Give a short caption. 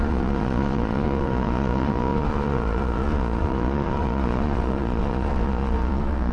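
Universal U650 tractor's four-cylinder diesel engine running steadily under load, heard from inside its cab.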